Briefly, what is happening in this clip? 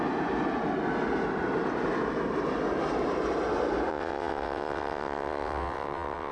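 Jet airliner's engines passing by.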